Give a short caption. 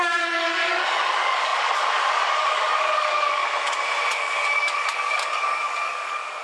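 Pesa Elf electric multiple unit passing through the station at speed: a rushing rumble that builds, peaks as it goes by and fades as it draws away.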